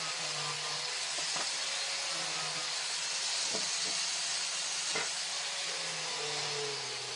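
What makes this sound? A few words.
power tool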